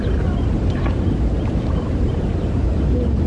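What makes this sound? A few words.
duck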